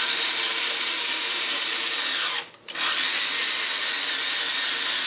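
Electric screwdriver drive module on a homemade slotting mill, whirring as it turns the tube-holding fixture. It runs for about two and a half seconds, stops briefly, then runs again for about as long.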